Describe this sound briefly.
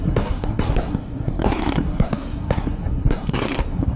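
Fireworks and firecrackers going off in a dense, continuous barrage of sharp bangs over a steady low rumble.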